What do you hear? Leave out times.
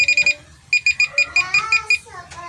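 GP-Pointer pinpointer metal detector beeping with a fast, high-pitched pulsed alarm as a coin is moved to its tip, the sign that it is detecting the metal.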